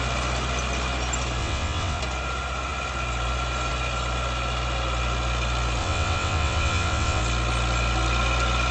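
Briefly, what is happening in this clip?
Heavy diesel engine running steadily at an even, low speed, with a faint steady whine above it.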